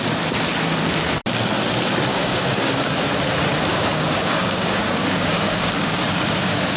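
Steady, even hiss of outdoor background noise, cutting out abruptly twice: about a second in and again near the end.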